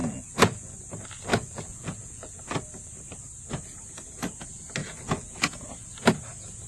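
A newly fitted interior door handle on a Kia Pride being pulled and released again and again, its lever and latch linkage giving over a dozen sharp clicks at irregular intervals.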